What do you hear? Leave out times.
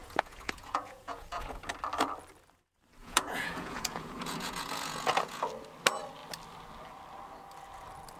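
Time-trial bicycle setting off: sharp clicks and ticks from the bike as the rider clips into the pedals and pulls away.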